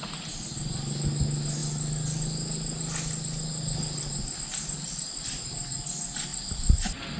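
Forest insects trilling steadily at a high pitch, with a second, pulsing insect sound just below it. A faint low hum runs for a few seconds, and there is a short knock near the end.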